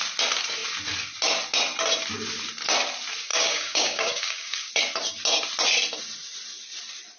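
A spatula scrapes and clinks against an aluminium kadai, stirring dry red chillies that are frying in a little oil, with a faint sizzle. The strokes come about twice a second and stop about three-quarters of the way through, with one last stroke near the end.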